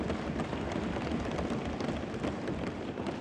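Assembly members applauding: a dense, steady crackle of clapping and desk-thumping.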